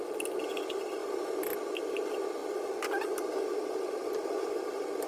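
Pot of vegetables cooking in coconut milk at the boil: a steady rushing noise with scattered small pops and clicks.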